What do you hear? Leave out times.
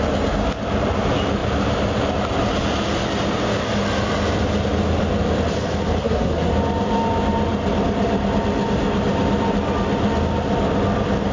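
Diesel-hauled freight train passing: a steady rumble of locomotives and cars rolling over the rails, with a thin steady whine through the first two-thirds.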